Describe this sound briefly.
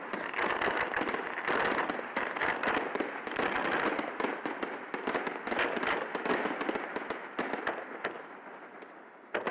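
Fireworks display: a dense, rapid crackling and popping of many shells bursting at once.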